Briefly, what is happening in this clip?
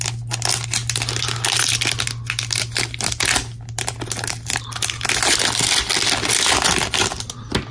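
Basketball card pack wrappers being torn open and crinkled, several packs in turn, in an irregular run of tearing and rustling.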